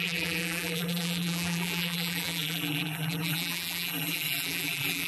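Turbocharged engine of a John Deere unlimited super stock pulling tractor running flat out under load as it drags the weight-transfer sled down the track, a loud, steady drone. Its pitch sags slightly about a third of the way in.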